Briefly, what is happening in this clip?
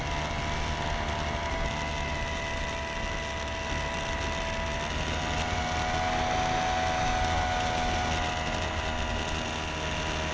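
Motor and propeller of a small plane carrying the camera, running at a steady high whine over wind rushing past the microphone.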